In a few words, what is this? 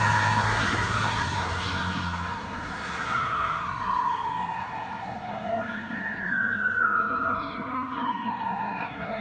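fire engine siren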